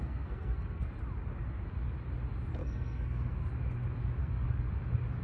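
Steady background noise: a low rumble with an even hiss over it and a few faint clicks.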